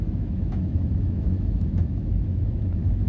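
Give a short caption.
Steady low rumble of a car's engine and tyres on a wet road, heard from inside the cabin.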